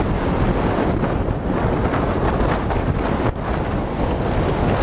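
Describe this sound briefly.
Heavy wind rushing over the microphone of a slow-moving follow car, with road noise underneath.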